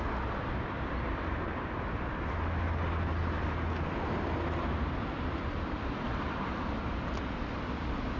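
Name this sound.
ambient noise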